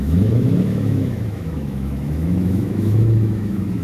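GM LSX V8 swapped into an Infiniti G35, revving up and down as the car is driven. The engine note jumps up about a third of a second in, then rises and falls several times.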